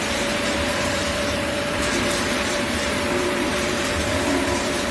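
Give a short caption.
Dry pet-food production line machinery running steadily: conveyor, motors and equipment making an even mechanical din with a constant mid-pitched whine on top.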